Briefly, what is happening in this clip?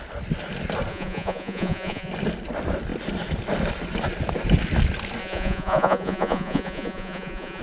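Mountain bike ridden fast over a rough trail: wind buffeting the microphone over tyre rumble on dirt, with frequent rattles and knocks from the bike.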